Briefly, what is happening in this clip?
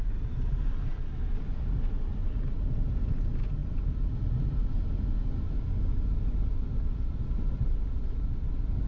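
Steady, loud low rumble of a car on the move, heard from inside: road noise and wind buffeting the microphone.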